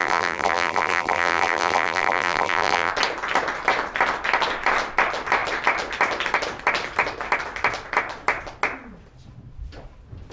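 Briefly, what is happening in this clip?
A small audience applauding.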